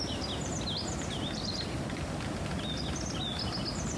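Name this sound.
songbird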